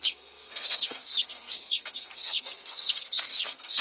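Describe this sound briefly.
Chicken chick peeping.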